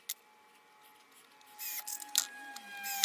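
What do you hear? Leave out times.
Cordless drill-driver running in short bursts while driving screws into plywood runners, with small clicks and rattles of screws and parts being handled between the bursts.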